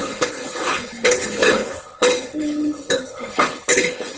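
Metal ladle stirring chicken and tomato masala in a metal pressure cooker, scraping and clinking against the pot's sides with a sharp clink about once a second.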